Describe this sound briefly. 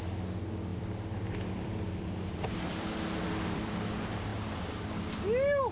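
Twin outboard motors running steadily at trolling speed, with the wake rushing and wind on the microphone.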